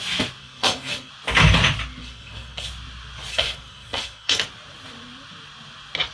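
Irregular clicks and knocks of kitchen items being handled on a counter while measuring baking ingredients, with one heavier thump about one and a half seconds in.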